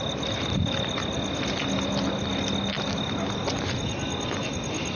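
Crickets chirping steadily in the night, with a few light clicks and one low thump about a second in.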